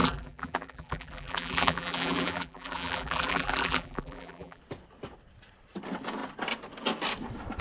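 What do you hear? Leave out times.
Irregular metallic clinking and rattling of an aluminium dog box on a pickup bed as its door is unlatched and swung open, and a coonhound scrambles out, with rustling and steps on dry pine straw.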